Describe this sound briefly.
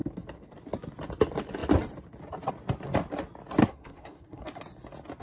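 Cardboard product box being handled and opened: irregular taps, knocks and scrapes of cardboard.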